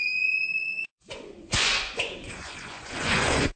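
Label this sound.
whistle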